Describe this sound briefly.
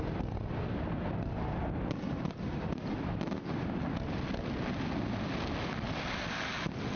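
Fireworks display: a rapid, continuous barrage of shell bursts and bangs over a constant rumble.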